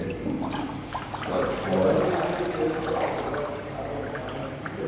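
Water pouring and dripping off a submersible's metal frame as it is lifted out of a test tank, splashing back into the water; the pouring is heaviest about two seconds in.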